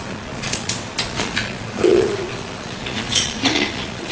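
Eating sounds at a table: scattered small clicks and crackles from food and plastic being handled, with one louder thud about two seconds in.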